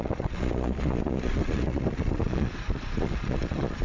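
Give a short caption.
Wind buffeting the microphone on a moving motorcycle, a loud unsteady rumble over the bike's running and road noise.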